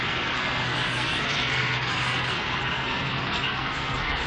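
Steady outdoor background noise with a low hum, and a few faint bird chirps near the end.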